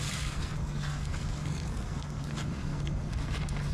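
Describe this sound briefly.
Water splashing and sloshing beside an inflatable kayak as a snagged carp is landed with a net, with scattered knocks and clicks from the net and gear. A steady low rumble runs underneath.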